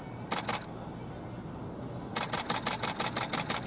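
Camera shutter firing in continuous burst mode, about ten clicks a second: a short burst about half a second in, a pause, then a long unbroken burst from a little past two seconds.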